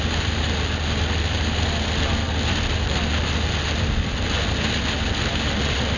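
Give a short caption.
Heavy rain hitting a car's roof and windshield, heard inside the moving car's cabin, over steady tyre and road noise on the wet pavement and a low engine drone.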